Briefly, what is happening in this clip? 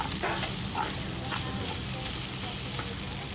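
Maggi instant noodles sizzling as they fry in a blackened pan, stirred with a steel spoon that gives a few sharp clinks and scrapes against the pan.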